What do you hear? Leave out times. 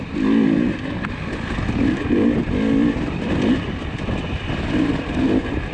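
KTM 300 XC two-stroke dirt bike engine being ridden hard on a tight woods trail.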